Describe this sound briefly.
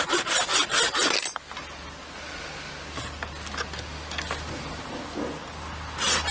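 Rico RC2250 pruning saw cutting through a green walnut branch with rapid back-and-forth strokes, in several runs of sawing with short pauses between them.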